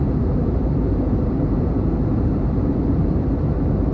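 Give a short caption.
Airbus A321-200ceo cabin noise at cruise, heard inside the cabin beside the wing-mounted jet engine: a steady, even roar of engine and airflow with a low rumble and a faint steady hum.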